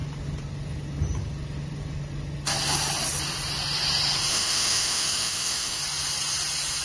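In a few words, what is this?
machinery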